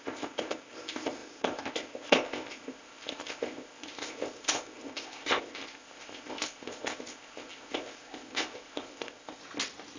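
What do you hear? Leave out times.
Irregular small clicks and taps of short stainless pan-head screws being backed out of a plastic pipe strap on a PVC pipe and fan assembly, with the plastic parts being handled.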